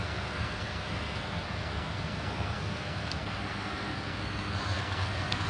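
Steady low hum and hiss of a small room's background noise, with no distinct events.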